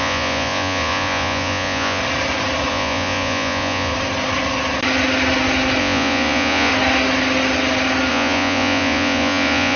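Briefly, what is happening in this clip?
Sawmill machinery running steadily, with a constant hum.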